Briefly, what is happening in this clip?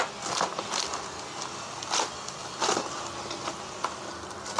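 A knife blade slitting the clear plastic stretch wrap around a cardboard parcel, giving sharp, short crackles and rustles of the plastic at uneven moments.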